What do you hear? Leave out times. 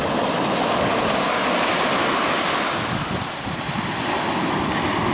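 Sea surf: small waves breaking and washing up a sandy beach against rocks.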